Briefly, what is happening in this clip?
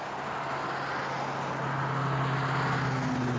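Road traffic passing on a highway, a steady rush that swells and fades with each vehicle.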